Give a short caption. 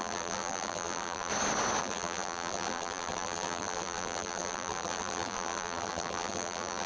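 Skyhunter RC plane's electric motor and pusher propeller running steadily in flight, heard through the onboard camera: a constant rushing drone with a high whine that wavers slightly in pitch.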